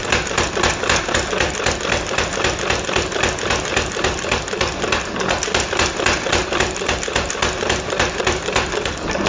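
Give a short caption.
Little Giant mechanical power hammer running, its ram striking a hot steel bar on the die in a fast, even rhythm of metallic blows.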